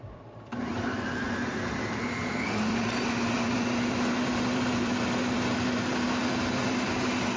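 Ninja countertop blender puréeing cooked tomatillos, chiles, cilantro, onion and garlic with a little water into a green sauce. It starts about half a second in, its motor whine climbs to full speed over the next two seconds, then runs loud and steady.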